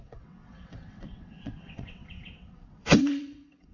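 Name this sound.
air rifle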